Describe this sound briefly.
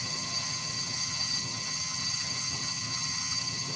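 Steady electrical hum with a high-pitched whine over it, unchanging throughout, with faint voices in the background.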